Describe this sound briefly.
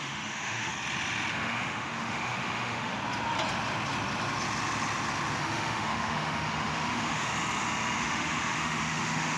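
Several diesel farm tractors, NH Ghazi, NH 640 and Massey Ferguson 260, running hard together under heavy load as they pull a loaded sugarcane trolley.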